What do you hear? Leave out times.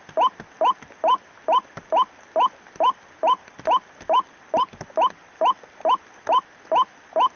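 White-breasted waterhen call.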